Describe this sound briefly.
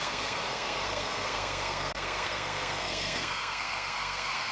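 Snowmaking guns running: a loud, steady, jet-like hiss of compressed air and water spraying from the nozzles.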